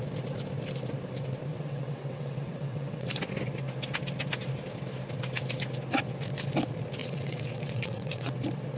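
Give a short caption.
Scattered short clicks and light scrapes of a cake spatula and scraper being handled and knocked against the cake turntable and utensils while buttercream is spread, over a steady low hum.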